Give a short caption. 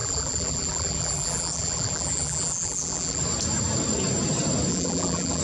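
Steady, high-pitched chorus of insects trilling in the trees.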